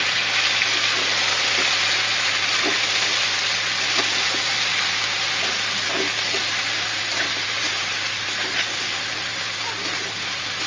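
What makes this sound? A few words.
frying food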